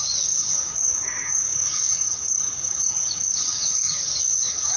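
Steady high-pitched insect chorus shrilling, with a quick run of short falling bird chirps about three and a half seconds in.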